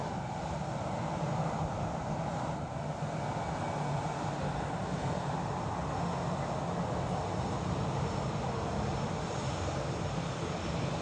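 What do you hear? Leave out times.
Jet engines of an easyJet Airbus A319 running on the runway: a steady jet noise with a thin high whine above it.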